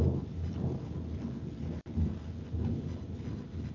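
Low, rumbling noise on a microphone, fluctuating throughout and cutting out briefly about halfway.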